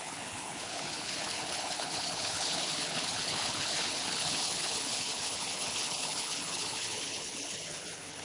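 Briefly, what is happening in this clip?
Muddy floodwater rushing through a concrete drainage channel and roadside ditch.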